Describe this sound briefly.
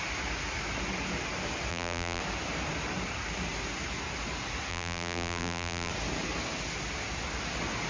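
WashTec SoftCare Bravo rollover car wash spraying water over a car: a steady rushing hiss of water jets.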